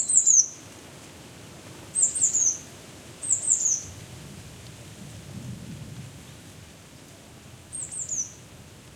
One little bird sings during a warm winter morning. Recorded near Aceña de la Borrega (Extremadura, Spain) using Audiotechnica BP4025 into Sound Devices Mixpre-3.